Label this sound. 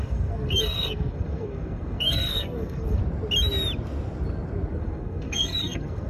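gull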